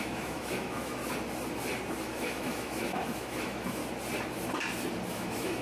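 Hand-operated stand-up air pump being pumped over and over, each stroke a rasping rush of air as it inflates an inflatable swimming pool. Two sharper knocks stand out, about two and a half seconds in and about four and a half seconds in.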